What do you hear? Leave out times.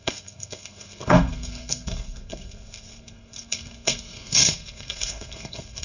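Scattered clicks and light knocks of things being handled at a desk.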